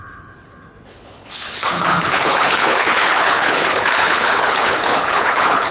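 Applause from a group of people clapping. It starts about half a second in, builds quickly and dies away near the end.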